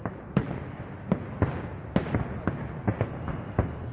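Aerial firework shells bursting in quick succession, about two to three bangs a second, over a continuous rumble of overlapping explosions and crackle.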